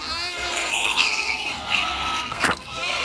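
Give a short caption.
A small creature squealing and grunting like a piglet in several short pitched cries.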